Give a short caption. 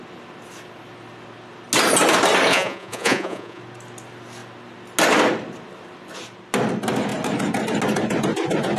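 Hammer striking sheet steel on a 1968 Camaro body, knocking a panel edge down against the adjoining panel so the two can be welded. The blows come in several fast runs with short pauses between.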